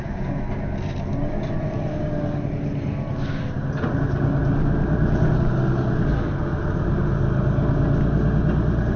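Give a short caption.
Mercedes-Benz Citaro city bus standing with its engine idling, a steady low hum with a few faint clicks.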